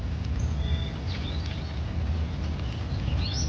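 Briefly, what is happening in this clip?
High chirping calls with short gliding notes.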